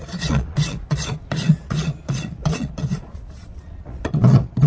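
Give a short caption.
A farrier's rasp filing the hoof wall of a shod horse's front hoof as it is finished off.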